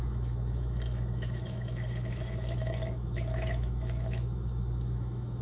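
Water being poured slowly from a plastic cup into a glass jar of flour, trickling and dripping, over a steady low hum.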